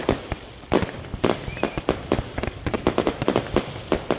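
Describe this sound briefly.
Fireworks display.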